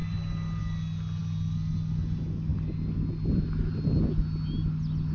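Steady low hum with faint, thin high whining tones from a HobbyZone Carbon Cub S2's brushless electric motor and propeller running at minimal throttle.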